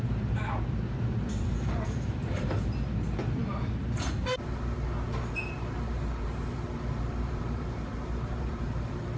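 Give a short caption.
Steady low mechanical hum in a steel below-deck ship compartment, with scattered knocks and bumps of people moving about.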